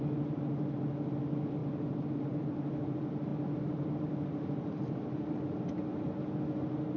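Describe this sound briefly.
Car cruising at a steady speed.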